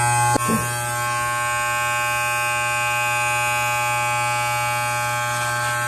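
Corded electric hair clipper running with a steady buzz as it cuts short hair, with a brief click about half a second in.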